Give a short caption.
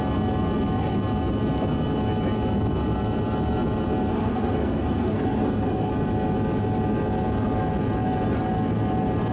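Cabin noise of a Bombardier CRJ-200's two rear-mounted GE CF34 turbofans at full takeoff power: a steady loud roar with several high whining tones, through the takeoff roll and into the climb.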